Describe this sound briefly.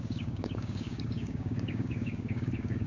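Outdoor ambience.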